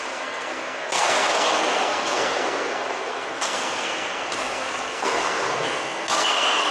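Badminton rackets striking a shuttlecock back and forth in a doubles rally, about seven sharp smacks at roughly one-to-one-and-a-half-second intervals, each ringing on in a large echoing hall.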